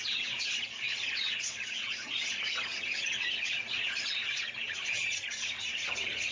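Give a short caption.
A colony of budgerigars chattering continuously, many birds at once: a dense, unbroken mix of warbling chirps and squawks.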